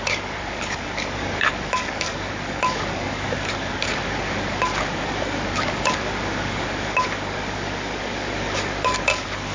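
A spoon clinking against a terracotta mortar as spicy salad is stirred and scooped: about a dozen sharp, irregular clinks that ring briefly, over the steady rush of water running over a weir.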